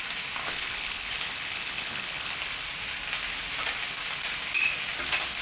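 Meatballs and chopped peppers sizzling steadily in a nonstick frying pan on a gas hob, with a fine crackle. A single sharp clink about four and a half seconds in, and the sizzle cuts off suddenly near the end.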